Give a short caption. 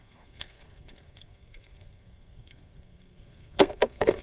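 Handling noise in a small boat.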